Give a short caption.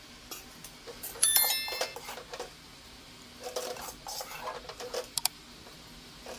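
A metal spoon scraping and clinking against a metal pot while rice is layered over chicken, in irregular bursts. There are three louder ringing knocks on the pot.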